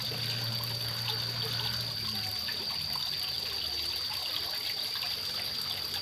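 Small waterfall trickling and splashing steadily into a fish pond, with a steady high-pitched tone throughout and a low hum that stops about two seconds in.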